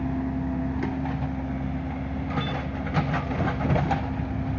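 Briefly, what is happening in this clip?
Komatsu PC35 mini excavator's diesel engine running steadily while the excavator digs.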